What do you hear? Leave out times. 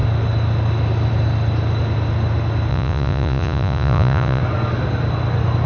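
KiHa 40 series diesel railcar pulling in and stopping.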